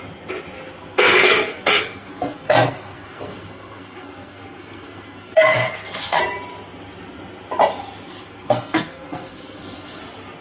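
Stainless steel kitchen containers and utensils being handled and set down, a string of separate clanks and clinks, a few with a brief metallic ring.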